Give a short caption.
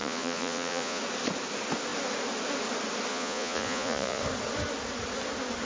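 Honeybees buzzing steadily in large numbers over an opened top-bar hive's exposed honeycomb.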